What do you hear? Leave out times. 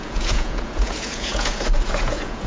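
Plastic shrink wrap and foil trading-card packs crinkling and rustling as a card box is unwrapped and emptied, with sharp taps and clicks as packs and cardboard are handled and set down.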